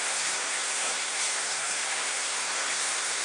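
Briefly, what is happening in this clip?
Light rain falling on a cruise ship's mostly metal balcony: a steady hiss with many small rattling ticks of drops on the metal, over a low steady hum.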